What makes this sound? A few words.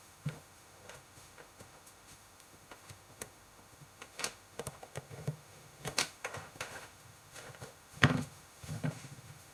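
phone handling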